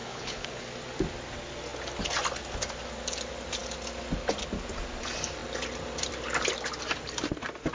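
Water splashing and sloshing in an ice-fishing hole as a fish is worked up through it, in a run of short splashes that grows busier near the end. Under it runs a steady mechanical hum.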